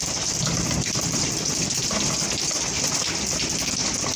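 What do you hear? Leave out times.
Steady rain falling.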